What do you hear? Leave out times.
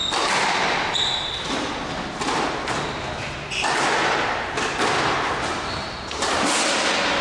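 A squash rally.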